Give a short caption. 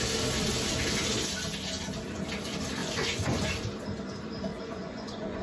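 Water running from a newly installed handheld shower head as it is turned on to test it, spraying into the tub with a steady rush.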